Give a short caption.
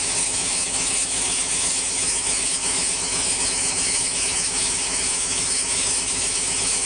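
Band sawmill blade ripping through a rengas log as the carriage feeds it past, a steady hissing cut over the low hum of the running saw.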